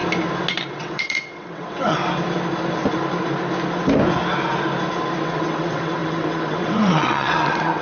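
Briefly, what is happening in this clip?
Metal parts of a split Subaru boxer short block knocking and clinking on a workbench as the case halves and bolts are handled: scattered sharp knocks.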